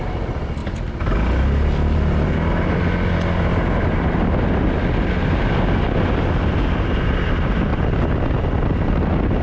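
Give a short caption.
Motorcycle riding, its engine running under heavy wind rush on the microphone.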